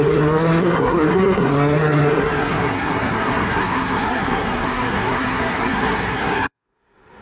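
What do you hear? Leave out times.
Street traffic noise.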